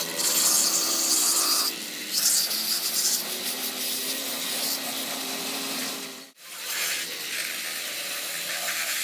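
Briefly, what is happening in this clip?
Straight grinder with a rotary buffing wheel abrading the surface of a rubber tyre-repair patch: a steady rasping scrape over the tool's running hum. This roughens the rubber so the patch will bond.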